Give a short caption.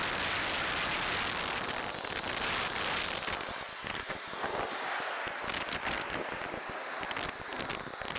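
Self-service car wash pressure-washer wand spraying a hissing high-pressure jet of water onto a car.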